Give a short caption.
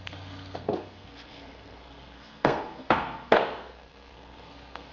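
Hammer blows setting metal studs (rivets) through a leather knife sheath: a couple of light taps.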